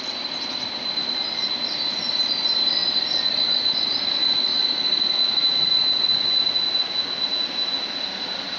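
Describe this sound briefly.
Greater Anglia Class 745 Stadler FLIRT electric multiple unit arriving and slowing into the platform. There is a steady high whine and running rumble that grow louder as the train draws alongside, with brief squeals as it brakes to a stand.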